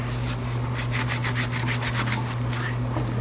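Slime mixed with lotion being stretched and kneaded between the hands, giving faint sticky clicks: one just after the start, then a quick run of small clicks in the middle.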